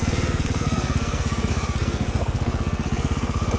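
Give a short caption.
Trials motorcycle engine running at low revs close to the helmet microphone, with small rises and falls of throttle as the bike picks its way over rocks and roots.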